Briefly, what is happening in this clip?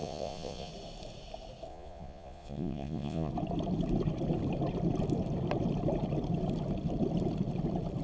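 Scuba diver breathing through a regulator underwater.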